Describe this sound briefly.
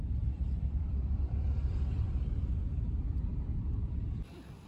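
Steady deep road-and-engine rumble of a car driving, heard from inside the cabin.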